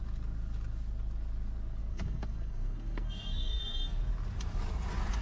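Car driving, heard from inside the cabin: a steady low rumble of engine and tyres. A few sharp clicks sound just past the middle, and a brief high tone comes about three seconds in.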